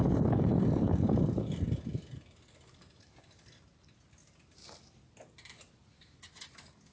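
Wind and tyre rumble from a moving bicycle, fading away over the first two seconds or so as the bike slows. After that it is quiet except for the light, irregular ticking of the bicycle's freewheel pawls while coasting.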